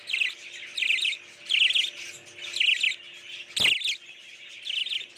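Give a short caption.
Budgerigars chirping and warbling in rapid, continuous chatter.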